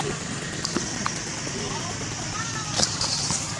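Outdoor forest ambience: a steady background hiss with faint voices, a few light snaps or knocks about a second in and near three seconds, and a brief high hiss around three seconds.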